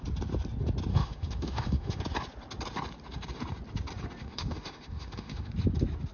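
Horse's hooves beating on a sand arena surface at a canter, a continuous run of dull thuds, with one louder thud just before the end.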